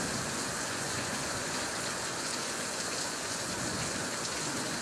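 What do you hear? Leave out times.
Heavy thunderstorm rain falling steadily.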